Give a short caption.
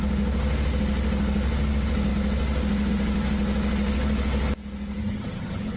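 2024 Yamaha Ténéré 700's 689 cc parallel-twin engine cold-starting.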